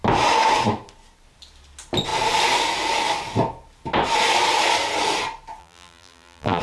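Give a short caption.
Hand sanding of a dried first coat of filler on plasterboard.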